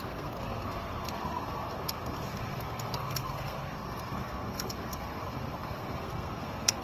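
Fire burning in a boiler's firebox: a steady low rush with scattered small crackles and ticks, and one sharper tick about six and a half seconds in.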